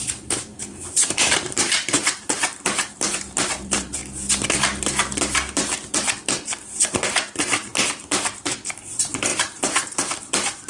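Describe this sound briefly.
A deck of tarot cards being shuffled by hand.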